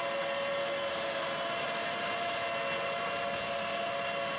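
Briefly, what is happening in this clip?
Tractor engine running steadily under load, driving a Bomford Hawk Evo Forward arm mower whose hydraulically powered flail head is spinning in the grass; an even, unbroken machine sound at a constant pitch.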